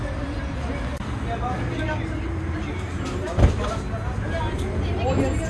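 Busy outdoor ambience: indistinct background voices over a low, steady rumble, with one sharp knock a little under three and a half seconds in.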